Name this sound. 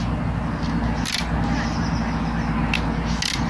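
hazel rod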